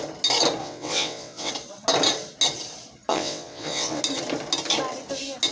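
A flat metal spatula scrapes and stirs sesame seeds around a metal kadhai as they dry-roast, in repeated sharp strokes about one or two a second.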